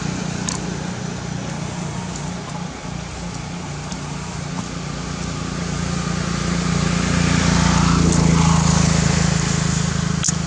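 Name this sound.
vehicle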